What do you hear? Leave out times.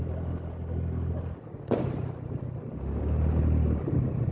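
Small motorbike engine running under way, its pitch rising and falling with the throttle, over road and wind noise. A single sharp bang comes late on.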